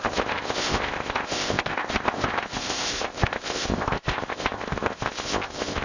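Storm-force wind buffeting the camera microphone: a loud, ragged, gusting rush that drops briefly about four seconds in, over the wash of rough seas churning along a cruise ship's hull.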